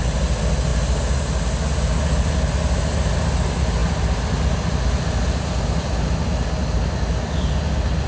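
GE ES44AC diesel-electric locomotives, each with a V16 GEVO prime mover, running past at close range; their engines make a steady, low drone.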